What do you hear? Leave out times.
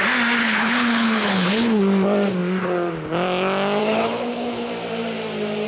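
Racing car engines on a hill climb, revving hard and changing gear. The pitch climbs and drops again and again as the cars accelerate and brake.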